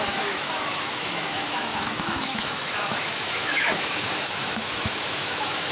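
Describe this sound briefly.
Steady rush of churning water along a river-rapids raft ride.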